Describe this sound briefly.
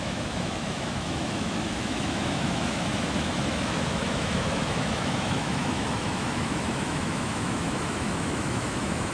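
Steady rush of whitewater rapids and falls on a river.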